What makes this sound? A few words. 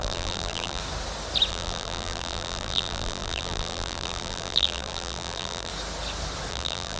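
animal calls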